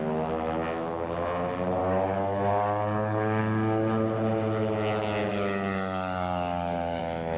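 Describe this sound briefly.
Stearman biplane's radial engine and propeller running hard through an aerobatic manoeuvre.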